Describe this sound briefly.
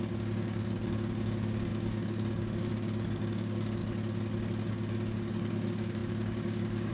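1962 Allis-Chalmers Gleaner A combine running steadily at one constant speed, its unloading auger emptying the grain tank.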